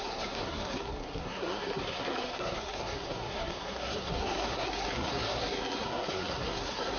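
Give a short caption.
Sur-Ron electric dirt bike under way: a steady electric-motor whine that drifts up and down with the throttle, over a rushing of wind and tyre noise.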